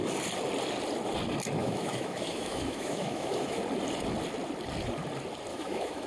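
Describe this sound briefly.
Fast-flowing river water rushing over its stony bed, a steady noisy wash.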